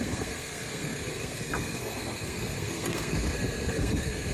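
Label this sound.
machinery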